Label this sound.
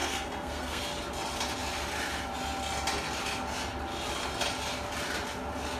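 recycling machine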